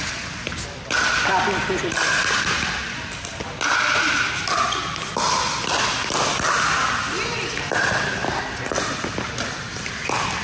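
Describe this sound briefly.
Pickleball rally.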